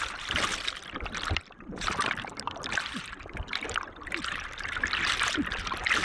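Churning whitewater heard through a helmet-mounted GoPro dragged under the surface in a rapid: a dense rush of bubbling, gurgling water with short falling gurgles and scattered low thumps.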